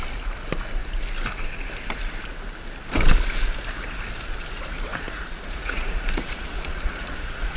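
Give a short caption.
Water splashing and washing around a plastic sit-on-top kayak as it is paddled out through small breaking surf.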